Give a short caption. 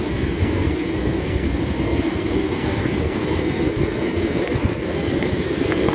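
Ocean surf washing over and around shoreline rocks, a steady low rumble, with wind buffeting the microphone.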